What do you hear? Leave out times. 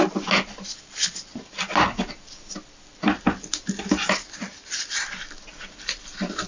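Quick-release trigger bar clamp being squeezed and adjusted by hand: an irregular run of sharp plastic-and-metal clicks and handling knocks.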